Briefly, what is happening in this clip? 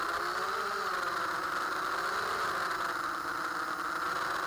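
Racing quadcopter's Cobra 2206 2100 kV brushless motors and propellers whining steadily, their pitch swaying up and down with the throttle.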